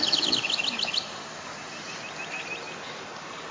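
A bird chirping: a quick trill of about ten high chirps lasting about a second, then a fainter, shorter run of chirps about two seconds in.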